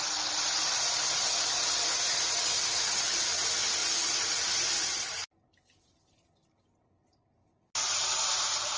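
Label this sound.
kitchen sounds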